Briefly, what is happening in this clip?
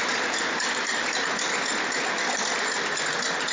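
Steady crowd noise from a large audience in a big hall.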